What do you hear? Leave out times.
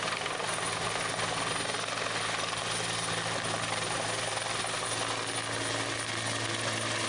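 Bell 412 air ambulance helicopter lifting off low overhead, its twin turboshaft engines and rotor running loud and steady.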